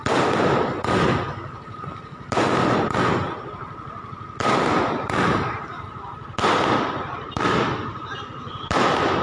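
Firecrackers going off: about nine loud bangs, mostly in pairs roughly two seconds apart, each fading out over about a second. A steady high tone runs underneath.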